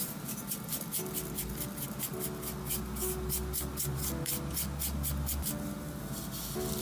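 Pastry brush sweeping grated lemon zest off a ceramic grater dish: a quick run of soft, scratchy brush strokes, about four a second, that stops about a second before the end.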